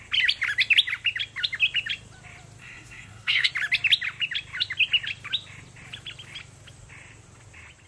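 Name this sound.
bulbul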